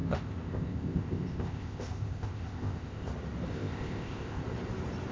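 Amtrak California bilevel passenger cars rolling past: a steady low rumble of steel wheels on rail with a few sharp clicks. A low diesel locomotive hum grows louder near the end.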